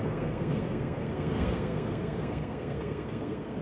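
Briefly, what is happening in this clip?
Scania K230UB bus with its Scania DC9 diesel engine and ZF Ecomat automatic gearbox running under way, heard from inside the bus.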